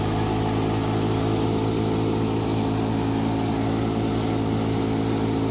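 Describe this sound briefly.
Batala wheat thresher running steadily, belt-driven by an old Fiat 640 tractor's diesel engine: a loud, even drone of engine and threshing drum with no change in speed.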